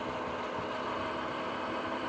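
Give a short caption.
Sur-Ron X electric dirt bike's motor and chain drive whining while riding.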